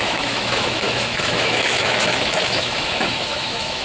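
Battered trout frying in hot oil in a pan, a steady sizzle that flares up briefly about two seconds in, with a few light clicks.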